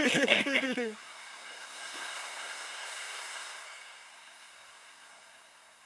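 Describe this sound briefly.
Ocean surf washing onto a sandy beach: a soft hiss that swells, fades almost away.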